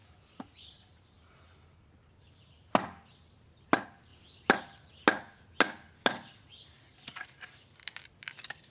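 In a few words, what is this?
knife batoning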